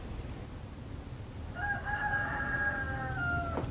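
A rooster crowing once: one long call of about two seconds, starting halfway through and dropping in pitch at its end, followed by a short click.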